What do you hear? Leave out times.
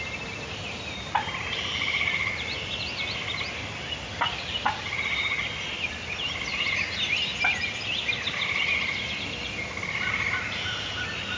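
Wild turkey gobblers gobbling in the distance.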